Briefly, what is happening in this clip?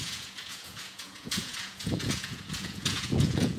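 Strong sandstorm wind buffeting the phone's microphone in irregular low rumbling gusts, with hissing between them.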